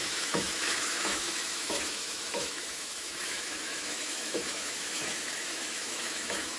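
Raw chicken breast pieces sizzling in oil in a frying pan as they begin to cook. A slotted spatula stirs them, giving several short scrapes and taps against the pan.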